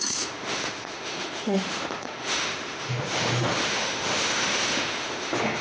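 Clear plastic wrapping rustling and crinkling as a hard-shell suitcase is pulled out of its packaging, with a few sharp clicks and knocks near the start and about two seconds in.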